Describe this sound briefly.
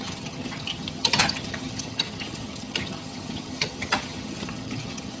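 Dough balls deep-frying in hot oil with a steady sizzle, while a spoon stirs them, clinking and scraping against the pan at irregular moments.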